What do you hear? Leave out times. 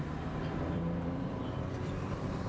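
Car driving, heard from inside the cabin: a steady low drone of engine and road noise.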